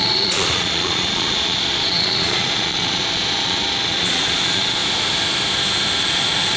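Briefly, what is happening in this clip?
Electric hydraulic power pack of a drum lifter running with a steady hum and a high whine.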